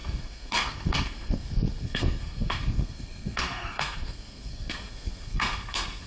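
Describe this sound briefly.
Wooden beach paddles hitting a small ball in a rally.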